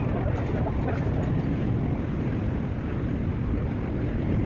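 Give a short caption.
Busy city street: a steady rumble of road traffic, with wind buffeting the microphone.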